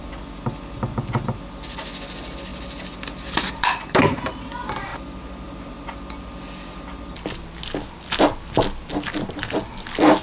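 Tableware handling: a few light taps about half a second in, two sharp knocks about three and a half seconds in, then a metal spoon clinking and scraping against a ceramic bowl while bibimbap is stirred near the end.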